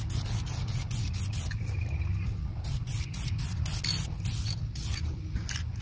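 Aerosol spray can of gloss clear coat hissing in short, irregular bursts as it is sprayed onto a plastic costume piece, over a low steady rumble.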